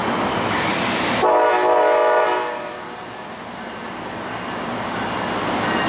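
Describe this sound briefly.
MARC bilevel commuter train standing at the platform with a loud, steady running noise.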